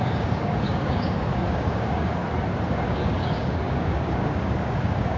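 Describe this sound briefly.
Steady outdoor background noise with faint bird chirps scattered through it.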